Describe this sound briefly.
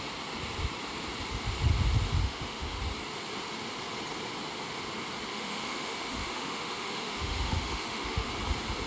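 Waterfall's falling water, a steady rushing hiss, with gusts of wind buffeting the microphone now and then.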